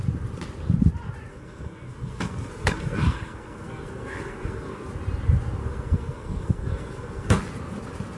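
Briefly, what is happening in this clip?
Boxing gloves smacking as punches land during sparring, in sharp, scattered hits at irregular moments. Under them runs a low, uneven rumble of wind on the microphone.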